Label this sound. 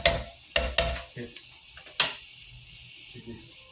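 frying food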